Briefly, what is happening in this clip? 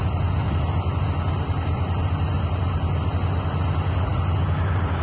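Water well blowing out a tall column of muddy water and spray, a loud steady rush with a deep rumble underneath.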